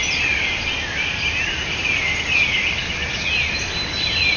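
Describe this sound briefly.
Wild turkey gobblers gobbling from the woods at daybreak, with a few rattling, falling gobbles.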